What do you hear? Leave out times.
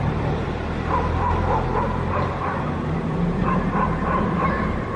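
Dogs barking in short, repeated bursts.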